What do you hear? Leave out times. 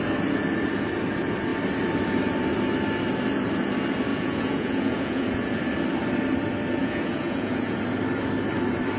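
Heavy diesel truck running steadily under load as it tows a mast-up drilling rig on its wheeled carrier, a continuous low drone with no breaks.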